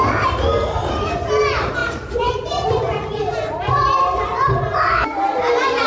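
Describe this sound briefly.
Many young children talking and calling out at once, a continuous hubbub of small voices.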